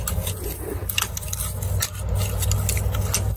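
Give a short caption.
Vise grips clamped on the old oil pressure switch of a Toyota Tundra's 4.0 V6, clicking and scraping on metal as the switch is worked loose. There are a handful of sharp metal clicks, spread out, over a low steady rumble.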